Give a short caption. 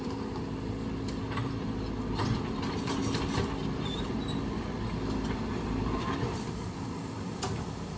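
Caterpillar excavator's diesel engine running steadily, with scattered sharp clanks and knocks from the machine at work.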